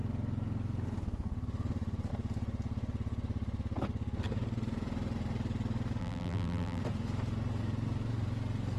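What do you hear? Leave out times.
Four-wheeler (ATV) engine running steadily under way, with a few light knocks.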